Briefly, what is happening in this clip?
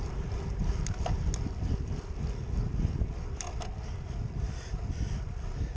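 Wind buffeting the microphone of a handlebar-mounted GoPro on a road bike moving along a wet road, a steady low rumble of rushing air.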